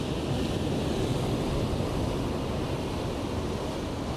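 Steady noise of ocean surf washing on rocks, with wind rumbling on the microphone.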